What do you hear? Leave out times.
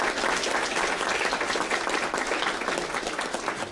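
Audience applauding.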